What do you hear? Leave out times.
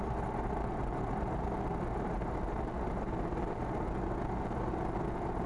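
Car engine and road noise heard from inside the cab while cruising at a steady speed: a constant hum with no change in pace.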